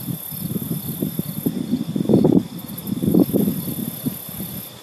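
Insects chirping outdoors in high, pulsed trills that come and go every second or two, over irregular low rustling and bumps.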